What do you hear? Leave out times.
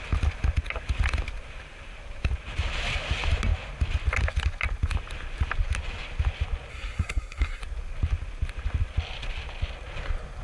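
Mountain bike descending dry, rocky dirt singletrack, heard through a camera on the rider: a steady rumble of tyres and wind on the microphone.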